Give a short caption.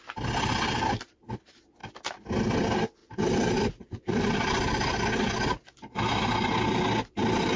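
Flat hand file rasping back and forth across the steel muzzle end of a Savage Axis II .223 rifle barrel.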